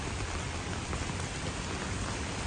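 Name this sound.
rain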